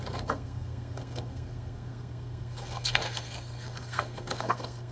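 Pages of a photo book being turned and handled: a few short paper rustles and slides, over a steady low electrical hum.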